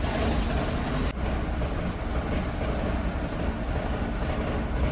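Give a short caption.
Steady low rumble of a car ferry's engines and ventilation heard inside the ship.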